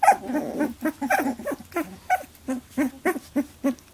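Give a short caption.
18-day-old Labradoodle puppies making many short, rapid calls as they tussle and mouth at each other.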